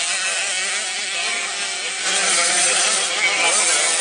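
Small 65cc two-stroke motocross bikes revving as they ride the dirt track, their engine pitch rising and falling, with a swell in loudness about halfway through.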